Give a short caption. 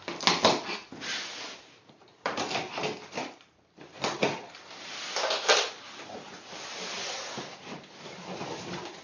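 Cardboard guitar boxes being handled and unpacked: irregular scraping, rustling and knocking of cardboard as the inner box is pulled out of the outer shipping box.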